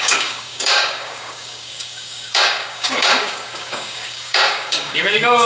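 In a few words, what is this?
metal clank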